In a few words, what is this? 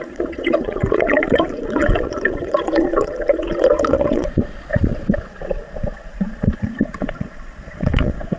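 water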